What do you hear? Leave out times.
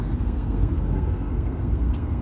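Passenger train running along the track, heard from inside the coach: a steady low rumble with faint light clicks now and then.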